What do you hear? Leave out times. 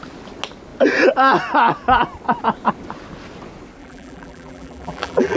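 A man laughing heartily in bouts of quick repeated 'ha' pulses.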